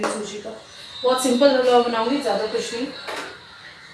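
A woman speaking in short phrases, with a pause in the middle.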